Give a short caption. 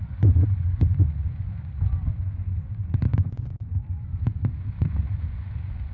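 Aerial fireworks shells bursting one after another: deep booms and sharp cracks over a continuous low rumble.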